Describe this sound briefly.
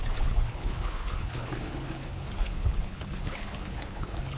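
Small waves lapping against a small boat's hull, with low wind rumble on the microphone and a faint steady low hum.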